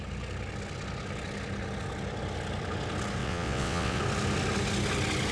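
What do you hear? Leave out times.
Diesel-electric locomotives ZR2100 and DQ2006 hauling a loaded coal train, their engines growing steadily louder as they approach and pass close by, with rolling wagon noise.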